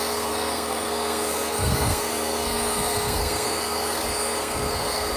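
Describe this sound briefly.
Kärcher K2 1400-watt electric pressure washer running steadily, its motor and pump humming under the hiss of the water jet spraying onto a trampoline mat.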